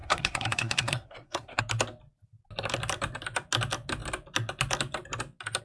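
Fast typing on a computer keyboard, a rapid run of keystroke clicks with a pause of about half a second near the middle.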